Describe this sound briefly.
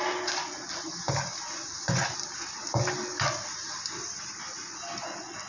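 Food sizzling in hot oil in a pan while a spatula stirs it, with irregular knocks and scrapes of the spatula against the pan.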